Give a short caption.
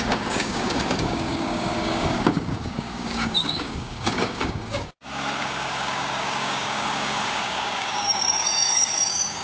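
Diesel engine of a Mack LE automated side-loader garbage truck, running while its arm lifts and dumps a cart. After a cut, the truck comes down the street with its engine pitch rising and falling several times as it speeds up and slows between stops.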